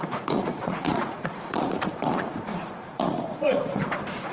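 Padel ball being hit back and forth in a rally: sharp pops of the ball off the rackets, with bounces off the court, coming roughly every half second to second, the loudest near the middle.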